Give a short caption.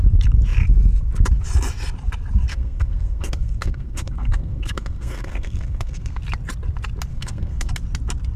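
Close-up chewing and lip-smacking as fried pork is eaten by hand: many quick, irregular mouth clicks and smacks over a steady low rumble.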